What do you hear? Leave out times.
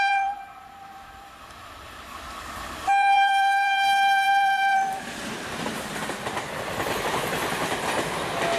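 Indian Railways WAG-7 electric locomotive sounding its air horn.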